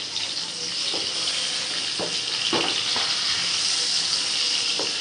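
Whole koi (climbing perch) sizzling as they fry in hot mustard oil in a kadai, a steady hiss. A few short knocks of a wooden spatula against the fish and pan come through as the fish are turned over.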